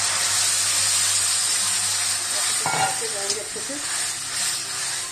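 Thin spiced yogurt mixture poured into hot oil tempered with mustard seeds and green chillies in a kadhai, sizzling loudly and hissing at once. It eases off slightly after about four seconds.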